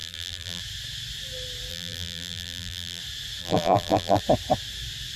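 Steady high drone of insects, with a loud quick run of six sharply falling calls about two-thirds of the way through.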